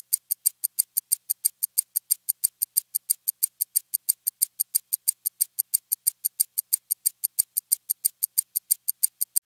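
Rapid, even, high-pitched ticking, about five ticks a second, that stops suddenly near the end.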